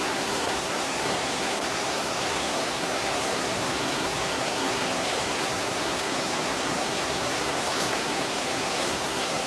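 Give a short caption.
Shallow creek running over stones: a steady wash of moving water, with a few faint small clicks scattered through it.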